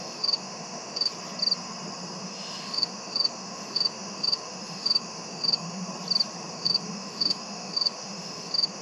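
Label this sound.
insect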